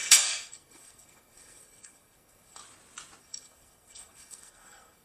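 Eating sounds from a man at a meal: one sharp mouth smack under half a second in, then a few faint, scattered clicks of quiet chewing.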